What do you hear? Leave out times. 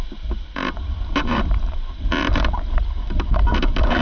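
Wake waves from a large passing barge slapping and splashing against the small hull of a Laser Pico sailing dinghy: irregular knocks and splashes over a steady low rumble.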